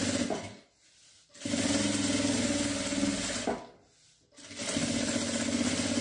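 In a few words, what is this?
sewing machine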